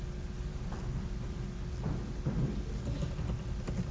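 Steady low rumble of room noise with a thin steady hum and a few faint clicks.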